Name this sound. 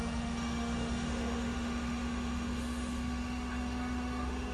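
jet engine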